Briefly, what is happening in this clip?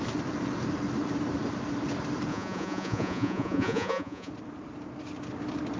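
Running noise of a moving passenger train heard at an open coach door: a loud, steady rumble with a constant hum.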